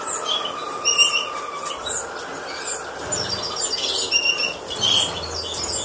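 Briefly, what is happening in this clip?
European goldfinches in a breeding cage chirping and twittering, with many quick high chirps throughout.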